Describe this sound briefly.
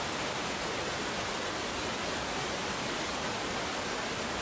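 A steady, unbroken rushing hiss that stays level throughout, with no distinct knocks, voices or tones.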